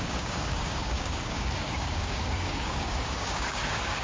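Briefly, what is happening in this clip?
Steady rush of flowing water, with a low rumble underneath.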